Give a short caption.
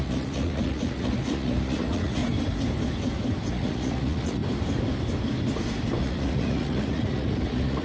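Narrow-gauge passenger coaches of a steam train rumbling past on the track as the train pulls away.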